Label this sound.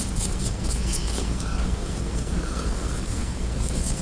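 paintbrush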